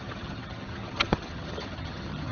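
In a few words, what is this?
utensil stirring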